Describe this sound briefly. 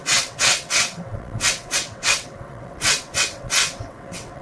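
Aerosol can of repositionable spray glue being worked.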